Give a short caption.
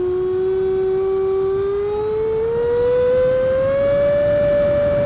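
The 80mm electric ducted fan of a Freewing Avanti RC jet whining, its single pitch sliding with throttle.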